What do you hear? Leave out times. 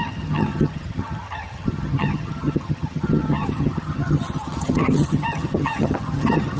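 A flock of wild geese calling, many honks overlapping without a break, over a low rumble.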